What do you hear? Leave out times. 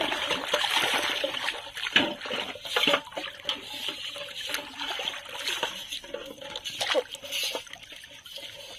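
Shallow water splashing and trickling as a fish is shaken out of a plastic-bottle trap and a person wades and handles a pot in the water.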